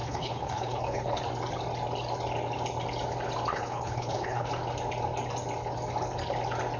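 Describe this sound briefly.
Aquarium filter running in a turtle and goldfish tank: a steady trickle and bubbling of water over a constant low hum, with a few faint light drips or ticks.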